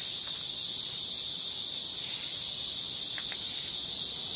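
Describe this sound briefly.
A steady high-pitched chorus of insects, unbroken throughout.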